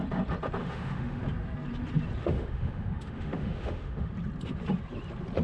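Outboard motor idling with a low steady hum, wind buffeting the microphone, and scattered sharp clicks and knocks.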